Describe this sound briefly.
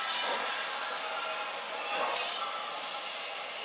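Steam locomotive moving a train slowly, with a steady hiss of escaping steam and a few scattered clanks.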